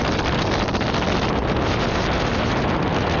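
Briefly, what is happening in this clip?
Heavy wind buffeting the microphone: a loud, steady rush of noise with a strong low rumble.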